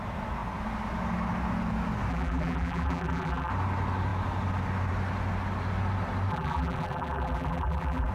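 Road traffic passing: a steady rush with a low engine hum that grows louder through the middle and eases near the end.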